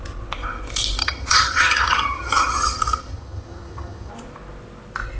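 A metal spoon scraping margarine across a slice of white bread, a faint crunchy rasp with a few light clicks in the middle. There is a second, shorter scrape near the end.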